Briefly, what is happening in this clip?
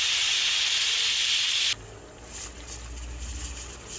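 Aluminium pressure cooker's weighted whistle venting steam at full pressure.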